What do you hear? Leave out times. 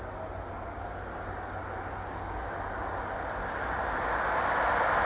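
Boeing 777-200LR's twin General Electric GE90 jet engines at takeoff power on the runway.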